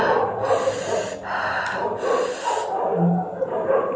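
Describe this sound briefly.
Noodles being slurped and chewed close to the microphone in a series of short, wet mouth noises, with dogs barking at times.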